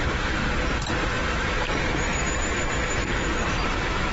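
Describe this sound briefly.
A few faint computer mouse clicks, about three, over low room tone: clicking through a program's buttons.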